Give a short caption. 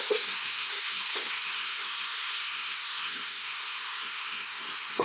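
Chicken stock sizzling in a pot of hot ghee and browned onions, stirred with a wooden spatula that knocks and scrapes against the pot.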